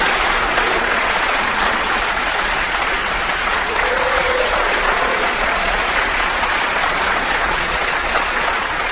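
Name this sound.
audience applause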